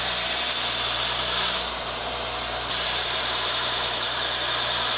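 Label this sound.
belt grinder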